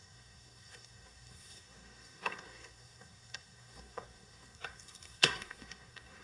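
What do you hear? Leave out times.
A few separate light clicks and knocks of a metal socket and extension bar being handled and fitted onto a bicycle crank arm's cinch bolt.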